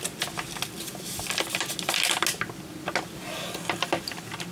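Coffee bag crinkling and rustling as it is opened and handled: an irregular run of sharp crackles, loudest about two seconds in.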